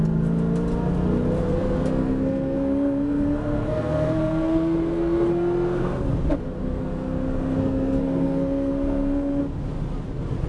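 V8 race car engine heard from inside the cabin, accelerating hard with its pitch climbing, a quick upshift about six seconds in that drops the note, then climbing again. Near the end the engine note falls away as the driver comes off the throttle.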